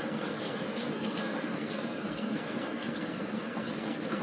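Kitchen mixer tap running steadily into a sink, the water stream splashing over hands rinsing items under it.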